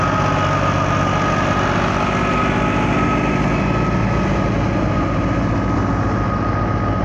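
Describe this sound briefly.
Tractor diesel engine running steadily under load while powering a wheat thresher, with a steady high whine and a rushing noise.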